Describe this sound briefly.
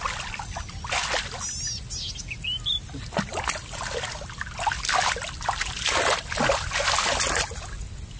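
Hands splashing and sloshing through shallow muddy water, in irregular bursts of splashing and dripping as they grope in the mud.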